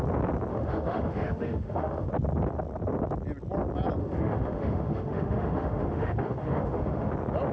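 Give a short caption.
Wind buffeting the microphone of a bicycle-mounted camera during a fast downhill ride, a loud, steady rush.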